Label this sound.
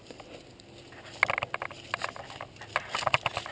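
footsteps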